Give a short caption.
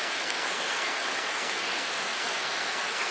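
Heavy rain pouring down, a dense steady hiss.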